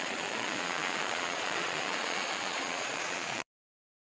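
A small stream rushing steadily over rocks in a narrow channel; the sound cuts off abruptly about three and a half seconds in.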